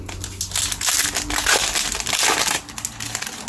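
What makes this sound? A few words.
card pack wrapper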